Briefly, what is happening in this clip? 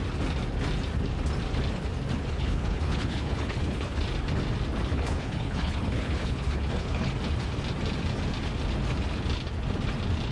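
A vehicle driving on an unpaved road, heard from inside the cabin: a steady, heavy low rumble of engine and tyres, with rattling and a few knocks from the body.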